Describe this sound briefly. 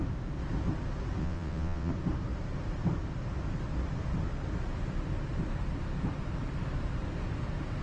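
Steady low rumble of a Northstar commuter train running, heard from inside a passenger coach, with a few faint clicks.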